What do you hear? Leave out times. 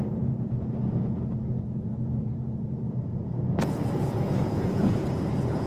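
Bus running, heard inside the passenger cabin.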